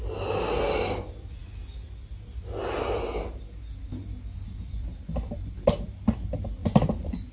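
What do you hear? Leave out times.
A woman blowing up a latex balloon by mouth.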